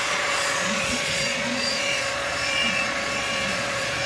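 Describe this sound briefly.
Angle grinder running with an abrasive disc pressed against a thin sheet-metal funnel: a steady motor whine under the hiss of the disc scrubbing the metal.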